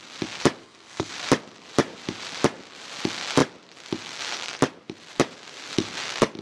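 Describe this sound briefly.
Royal Fireworks Ano's Heaven Four fireworks cake firing shot after shot: a rapid series of sharp bangs as the shells burst, each trailed by the crackling fizz of the stars.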